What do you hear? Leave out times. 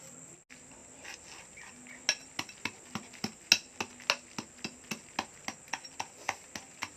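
A steel bar tapping and chipping at the cast cement of a homemade wood stove, opening out its fire mouth.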